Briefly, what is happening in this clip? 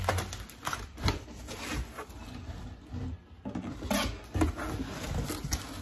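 Plastic bubble wrap crinkling and crackling as it is handled and pulled away from a wrapped glass, with irregular tearing sounds.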